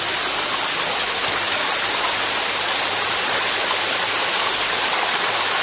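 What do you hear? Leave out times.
Small waterfall and rocky stream rushing steadily over stones.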